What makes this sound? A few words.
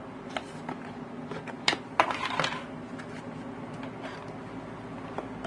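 toy handling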